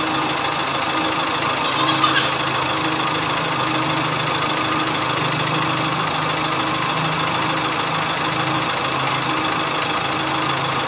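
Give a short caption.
Chevrolet diesel engine idling steadily with the bonnet open, with a few faint clicks. It is running on test after repair of its turbocharger, intercooler and radiator fan.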